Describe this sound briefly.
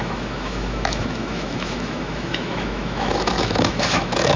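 Scissors snipping through thin cardboard from a flattened box.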